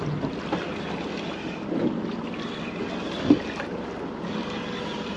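Wind and sea noise on an offshore fishing boat, with a faint steady hum under it and one sharp knock about three and a half seconds in.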